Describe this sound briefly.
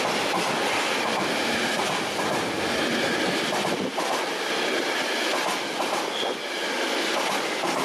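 Container freight train passing close by at a level crossing: a steady rumble of wagons with a continuous run of wheel clacks over the rail joints.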